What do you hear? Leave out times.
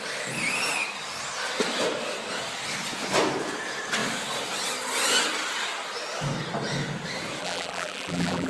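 Radio-controlled cars racing on an indoor carpet track: motors whining up and down in pitch as the cars speed up and slow down, with tyre noise and a few sharp knocks from the cars landing and hitting things.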